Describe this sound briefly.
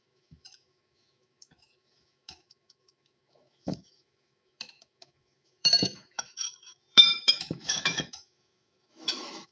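Metal fork clinking and scraping against a ceramic plate as spaghetti is mixed and twirled.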